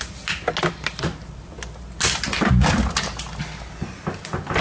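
Clicks, knocks and rustles of things being handled in a refrigerator, with a louder knock a little over two seconds in and another near the end.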